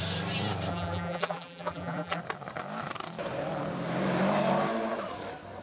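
Race car engine revving hard, its pitch rising and falling as it is driven through a turn, with tyre squeal as the car slides. The loudest stretch comes about three and a half to four and a half seconds in, and a few short high-pitched squeals follow near the end.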